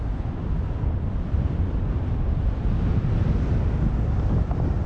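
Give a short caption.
Wind buffeting the microphone of a skier skiing downhill, a steady low rumble that grows a little louder as the run goes on.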